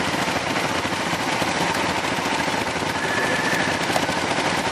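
ATV engine running with a rapid, even pulsing beat while the quad sits bogged in deep snow.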